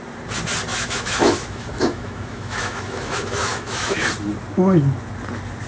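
Cloth shop towel rubbing and wiping grease off a small metal air-rifle part, in a run of short irregular strokes. A brief hum of a voice comes near the end.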